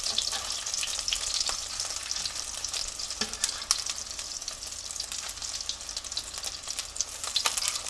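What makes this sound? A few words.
frying food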